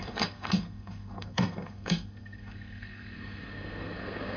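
Five sharp clicks of rocker switches on a mini excavator's control console being toggled, then a faint steady whir that grows from about two and a half seconds in as the hydraulic oil cooler's electric fan comes on.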